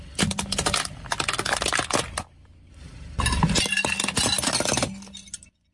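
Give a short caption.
A car tyre crushing objects one after another: a watermelon, a ball coated in candy-coated chocolates and a plastic toy excavator. The sound is crunching, cracking and snapping in about eight separate bursts, each ending abruptly.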